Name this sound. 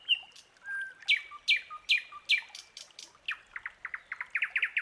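bird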